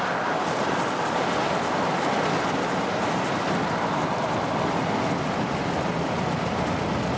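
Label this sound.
car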